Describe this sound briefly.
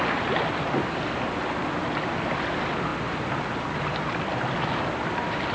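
Steady rush of wind and water around a sailboat under way.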